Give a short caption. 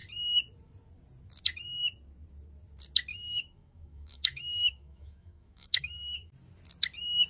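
A caged prinia (prenjak) calling over and over. Each note is short, sharp and high, falls in pitch and ends in a brief steady tone.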